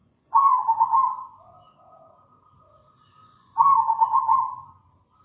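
Zebra dove (perkutut) cooing: two quick, pulsing coo phrases about three seconds apart, each lasting about a second.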